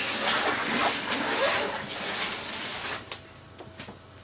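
Packaging and handling noise from unpacking a heavy battery module: a loud, rushing rustle and scrape for about three seconds, then a few sharp clicks as it stops.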